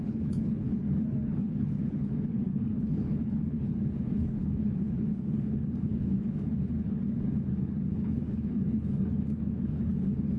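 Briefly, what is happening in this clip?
Steady low rumble inside the cabin of an Airbus A350-900 taxiing, its Rolls-Royce Trent XWB engines at taxi power.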